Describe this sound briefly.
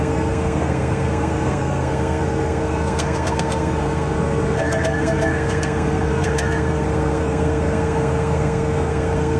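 Steady engine-room drone of running ship's machinery, with a constant mid-pitched hum over a low rumble.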